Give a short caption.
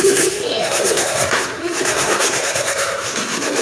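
Green scouring pad rubbing quickly over a plastic power plug, a rapid rasping scrub as grime and dirt are scoured off the plug. Low cooing calls sound behind it at intervals.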